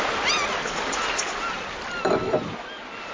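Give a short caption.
Seagulls crying, many short gliding calls over a steady rushing hiss.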